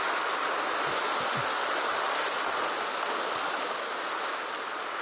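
Whitewater rapids rushing and churning right around a kayak, a loud, steady noise of turbulent creek water with faint splashes, sped up to double speed.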